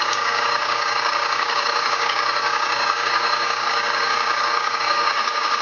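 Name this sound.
drill press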